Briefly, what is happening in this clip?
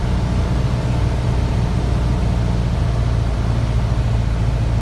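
Light single-engine propeller aircraft's engine and propeller, heard from inside the cockpit, running steadily on final approach.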